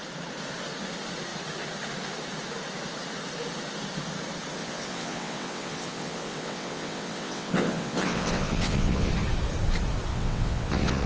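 Steady rush of a rocky stream running below the track. From about seven and a half seconds in, a low buffeting on the microphone with a few sharp knocks.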